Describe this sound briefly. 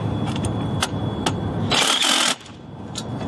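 Cordless drill driving self-drilling Tek screws through a short piece of wiggle-wire channel into a greenhouse roll-up bar.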